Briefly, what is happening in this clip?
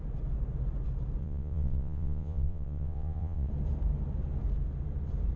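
Steady low rumble of a car cruising at motorway speed, heard from inside the cabin: engine and tyre-on-road noise.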